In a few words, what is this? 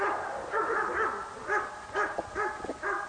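dog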